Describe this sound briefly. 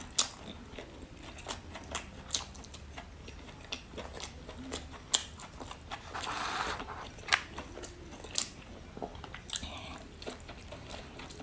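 A woman biting and chewing whole octopus in a spicy sauce: wet mouth clicks and smacks come irregularly all through.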